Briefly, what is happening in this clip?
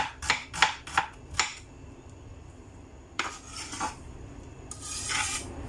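Kitchen knife slicing shallots on a cutting board.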